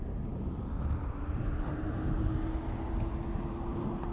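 72V electric bike with a 12 kW hub motor riding along: wind rumble and tyre noise under a steady motor whine that comes in about a second in and rises slightly in pitch as it goes.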